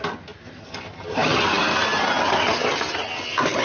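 Red plastic push-back toy car's spring motor whirring and its wheels running fast across a terrazzo floor for about two seconds, starting one and a half seconds in. A sharp knock comes near the end.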